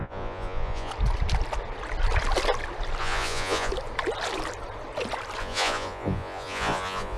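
Water splashing and gurgling as a wooden-framed, rubber-mesh landing net is dipped and swished in the river to let a trout go, in a run of irregular splashes that is busiest in the second half.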